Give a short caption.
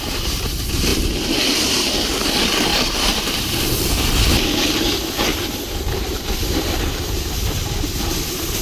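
Rushing wind on a moving GoPro's microphone together with the scrape of edges sliding over packed snow: a steady, loud rumble and hiss that swells and eases in waves.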